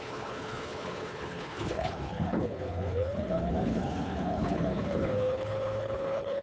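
Electric motors of a 1958 Ford Skyliner's retractable hardtop mechanism start about one and a half seconds in and run with a whine that rises and falls in pitch. A sharp click comes just after the start, and the whine then settles into a steadier, slowly rising tone.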